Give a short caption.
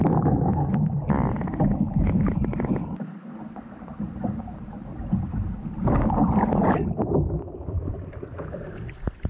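A 12-foot canoe capsizing. Water sloshes and splashes.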